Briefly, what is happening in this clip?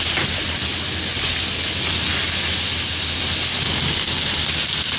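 Steak and salted butter sizzling steadily in a frying pan over turned-down heat.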